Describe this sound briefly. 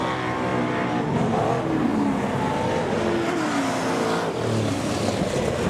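A pack of speedway super saloons racing, their V8 engines revving up and down as they lap.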